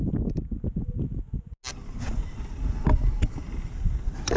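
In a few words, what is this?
wind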